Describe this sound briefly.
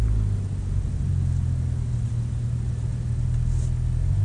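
Porsche 911 Turbo S twin-turbo flat-six running at low, fairly steady revs, heard from inside the cabin as the car drives slowly, its drone shifting slightly in pitch a few times.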